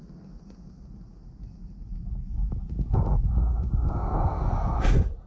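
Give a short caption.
Low rumble and scattered knocks from a handheld camera being moved about.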